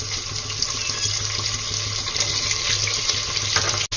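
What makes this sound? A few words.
frying onions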